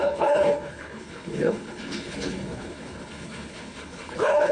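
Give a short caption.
A dog vocalizing in two runs of short, pitched calls, about four quick notes each.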